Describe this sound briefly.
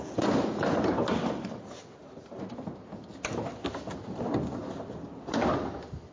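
Plastic front bumper cover of a 2012 Subaru Impreza being pulled off: its retaining clips snap loose and the cover clunks and rattles. There are several sharp snaps at uneven intervals.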